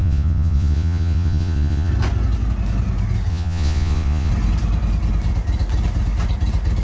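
Touring motorcycle engine running at low revs as the bike is ridden up a ramp and into a wheel chock, a steady low rumble.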